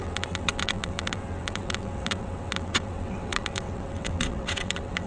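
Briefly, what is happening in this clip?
Small 8-ohm, 1.5-watt computer speaker crackling with many irregular clicks over a steady low hum, fed straight DC from a small solar cell with no audio signal. The crackle shows that the solar cell's current is reaching the speaker coil.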